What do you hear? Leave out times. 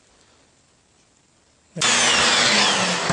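A few light handling clicks.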